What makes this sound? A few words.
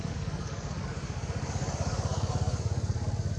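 vehicle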